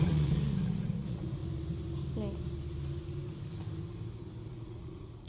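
A low, steady engine-like rumble with a rapid even pulse, fading gradually, with a single word spoken about two and a half seconds in.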